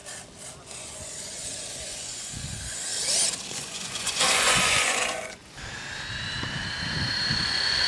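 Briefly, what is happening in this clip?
HPI Savage Flux HP brushless electric RC monster truck driving on gravel in several bursts of throttle, its motor and gears whining up in pitch as it accelerates, with its tyres crunching over the gravel.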